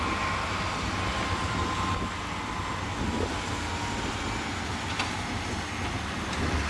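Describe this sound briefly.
Diesel engines of farm machinery working close by: a telehandler handling a large square hay bale and a Fendt tractor driving past. A whine rises and falls in pitch over the engine noise.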